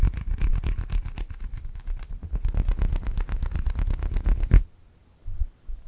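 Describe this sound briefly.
Fingers and hands rubbing and fluttering right against a binaural microphone, a fast, dense crackly rustle with heavy close-up rumble.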